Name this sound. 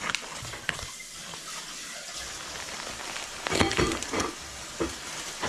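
packaging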